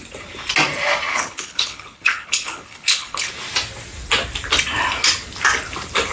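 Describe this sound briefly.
Two people eating: wet chewing and lip-smacking on stir-fried rice cakes and fish cake, with irregular light clicks of chopsticks and a wooden spoon against the pan and bowls. A brief spoken word opens it.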